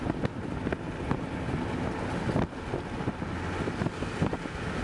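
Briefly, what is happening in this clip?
A car driving along, with steady road and engine noise and wind buffeting the microphone in gusts.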